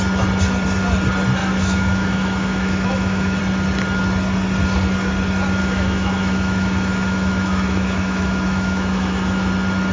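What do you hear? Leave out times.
A double-decker bus heard from inside the upper deck as it drives.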